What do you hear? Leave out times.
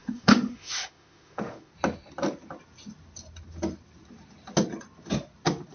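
Screwdriver turning the metal screws of a wall switch: a string of small, irregularly spaced clicks and ticks of metal on metal.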